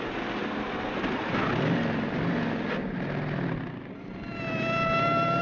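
Vehicle engine running hard with heavy road noise, which dips about two-thirds of the way in. A steady, high siren tone then comes in and holds to the end.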